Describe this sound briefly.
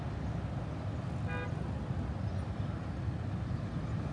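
City street traffic: a steady rumble of passing vehicle engines and tyres.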